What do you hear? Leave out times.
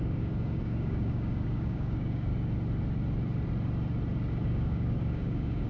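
Harley-Davidson Fat Boy Lo's V-twin engine running steadily under the rider.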